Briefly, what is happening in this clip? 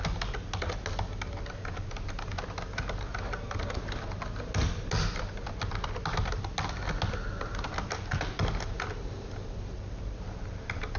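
Computer keyboard typing: faint, irregular key clicks with a few sharper keystrokes scattered through.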